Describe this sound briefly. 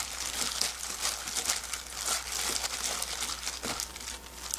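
A hand in a thin plastic food-prep glove tossing and squeezing seasoned boiled soybean sprouts in a glass bowl.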